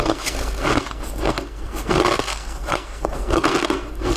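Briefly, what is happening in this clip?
Close-up biting and chewing of crunchy, crumbly white chunks: a dense, continuous run of crisp crunches and crackles.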